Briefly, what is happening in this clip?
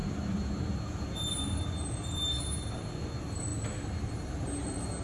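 Soekarno-Hatta Airport Skytrain people mover running along its elevated guideway, heard from inside the car: a steady low rumble.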